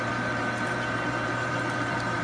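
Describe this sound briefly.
Metal lathe running steadily at about 220 RPM, turning an unbalanced bronze workpiece while a boring bar works in its bore: an even machine hum with a few steady tones and no change in level.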